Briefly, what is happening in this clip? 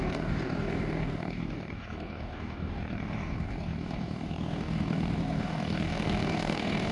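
An engine idling steadily.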